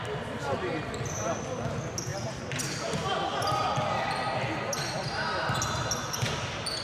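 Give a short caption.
Futsal ball being kicked and bouncing on a wooden sports-hall floor, with players calling out, all echoing in a large indoor hall.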